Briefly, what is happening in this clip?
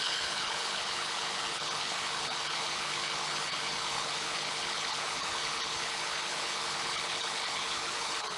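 Corded jigsaw with a scroll blade cutting through half-inch MDF, its motor running at a steady speed.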